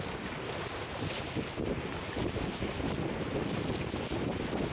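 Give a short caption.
Wind buffeting the microphone over the wash of river water around a small sailboat.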